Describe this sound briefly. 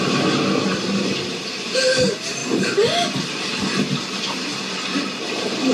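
Film soundtrack playing on a TV.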